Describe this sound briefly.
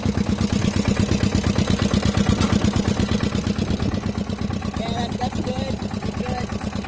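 Pasquali 991 tractor's diesel engine running steadily, a rapid even firing beat with a low hum.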